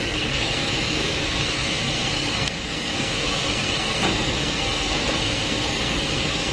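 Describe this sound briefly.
TIG welding arc hissing steadily while filler wire is fed automatically into the puddle by a Fronius Dynamic Wire feeder.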